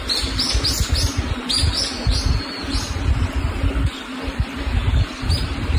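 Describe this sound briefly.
A shallow mountain stream running steadily over rocks.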